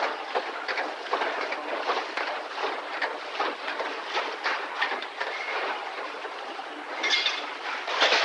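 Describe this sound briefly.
Continuous clattering of car-factory machinery.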